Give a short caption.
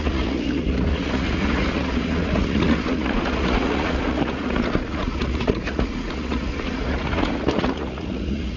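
Mountain bike descending a gravel and sandy-dirt trail: wind rumbling on the onboard microphone, tyres rolling over loose ground, and the chain and frame rattling over bumps.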